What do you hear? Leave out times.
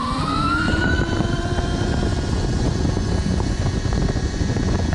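Electric motorcycle's QS138 mid-drive motor and Fardriver controller whining as the bike pulls away: a steady low hum.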